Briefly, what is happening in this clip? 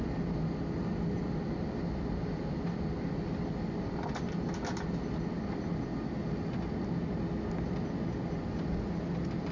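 Airbus A321 jet engines and airframe heard from inside the passenger cabin while taxiing: a steady low drone with a few held whining notes on top.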